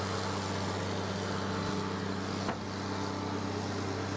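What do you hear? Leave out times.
A modern combine's engine running steadily.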